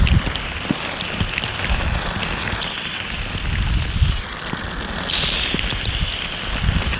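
Heavy rain hissing steadily on the water and the boat, with scattered sharp ticks of drops striking close to the microphone and irregular low rumbling thumps.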